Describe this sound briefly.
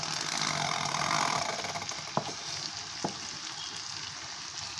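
Vegetables and sauce sizzling in a frying pan while a spatula stirs and scrapes through them, with a few sharp knocks of the spatula against the pan.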